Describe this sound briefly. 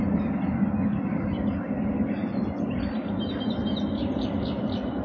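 Low, steady drone of a distant helicopter, slowly fading.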